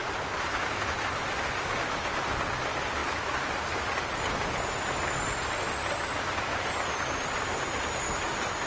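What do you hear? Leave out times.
Steady, even rushing noise, like rain or dense traffic, with a faint thin high tone that shifts pitch a few times.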